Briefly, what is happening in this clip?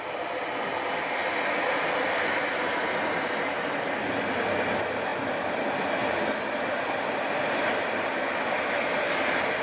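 Koleje Mazowieckie Stadler Flirt electric multiple unit running into the station along the platform.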